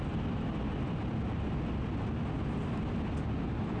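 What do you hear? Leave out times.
Steady running noise of an N700A Shinkansen train at speed, heard inside the passenger car: an unbroken rumble with a faint low hum under it.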